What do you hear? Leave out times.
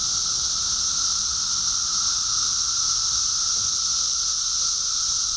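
Dense chorus of 17-year periodical cicadas: a steady, unbroken high-pitched hiss with a droning tone held beneath it.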